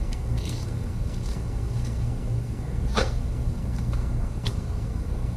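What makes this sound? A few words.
knife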